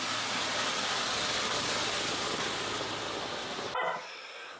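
A car going by on the street: a steady rush of tyre and engine noise that fades after about three seconds. A brief high-pitched squeak comes near the end.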